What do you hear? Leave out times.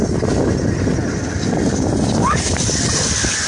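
Wind buffeting the microphone of a rider moving at speed on an electric unicycle.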